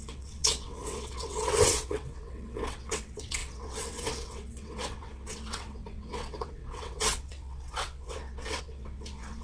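Close-up eating sounds: khanom jeen rice noodles being slurped and chewed, with many short wet mouth clicks and smacks. A longer, louder slurp comes about one and a half seconds in.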